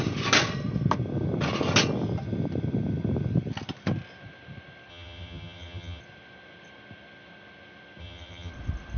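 Low rumbling with two sharp clatters, then the Gorenje oven's touch-control panel beeping: four single short beeps, then a quick run of about seven as the baking timer is set.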